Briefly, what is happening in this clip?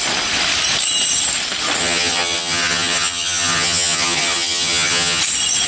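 Iron chains on an elephant's legs clinking and scraping on the road as it walks, irregular metallic chinks over a steady hiss.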